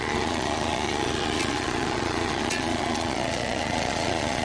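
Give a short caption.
A steady engine-like mechanical drone.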